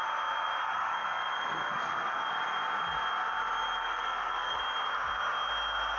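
Steady diesel engine sound from a Hornby HST model's HM7000 sound decoder, played through the model's small onboard speaker as the train runs, with a thin steady high tone over it. A low rumble comes in about halfway through.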